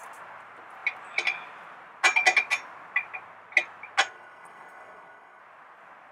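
Light metallic clicks and clinks from a gloved hand working on parts in a car's engine bay: a few scattered clicks, a quick run of them about two seconds in, then a few more before it goes quiet.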